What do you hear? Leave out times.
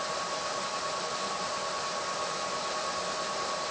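Laser engraver running while it engraves wood: a steady fan-like rush with a constant whine, unchanging throughout.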